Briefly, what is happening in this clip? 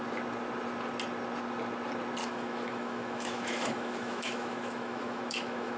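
A person chewing a mouthful of red grapes, with a handful of soft, scattered mouth clicks over a steady low hum of the room.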